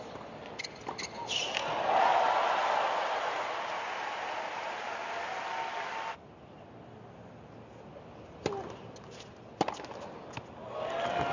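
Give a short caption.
Tennis rally on a hard court.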